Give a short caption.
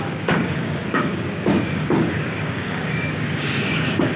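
Meat cleaver chopping raw chicken on a wooden chopping block.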